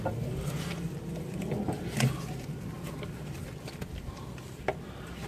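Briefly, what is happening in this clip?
Scattered light clicks and knocks from handling CV joint kit parts: the metal joint, the splined driveshaft end and the rubber boot. A faint low hum runs underneath.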